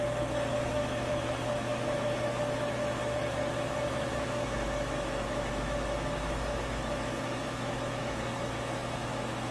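Steady background hum and hiss with a faint steady whine; no distinct events.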